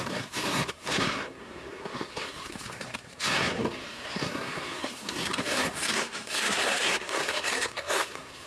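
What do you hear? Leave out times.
A snow shovel scraping and crunching into deep, packed snow in irregular strokes, with steps crunching in the snow.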